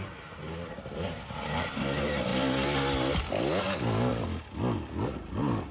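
Dirt bike engine revving in short throttle blips, its pitch rising and falling several times in quick succession in the second half, with a knock about three seconds in.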